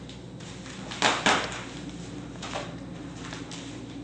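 Bubble wrap rustling and crinkling as it is handled and unfolded, with two louder crinkles close together about a second in and softer ones after.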